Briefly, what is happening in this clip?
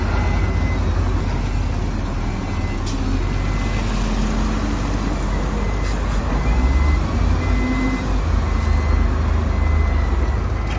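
Heavy diesel earthmoving machinery, a bulldozer and dump trucks, running under load with a deep engine rumble. A reversing alarm beeps steadily throughout, and there are occasional metallic clanks.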